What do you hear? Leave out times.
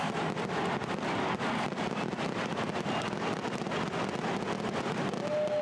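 Fireworks going off overhead in a rapid, crackling run of reports, over a steady crowd din.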